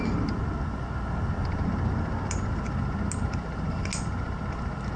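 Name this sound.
circlip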